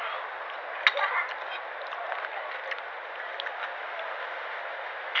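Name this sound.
cutlery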